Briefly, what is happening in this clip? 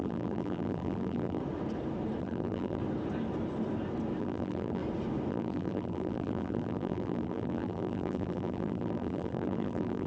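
Airbus A320 cabin noise during the climb after takeoff: the steady sound of its IAE V2500 turbofan engines at climb thrust and air rushing past the fuselage, heard inside the cabin behind the wing, with a faint steady hum.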